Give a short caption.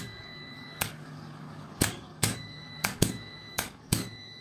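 Electrical contactor clacking in and out about a dozen times at an uneven pace. Between the clacks a multimeter's continuity beeper sounds a steady high beep over a low hum.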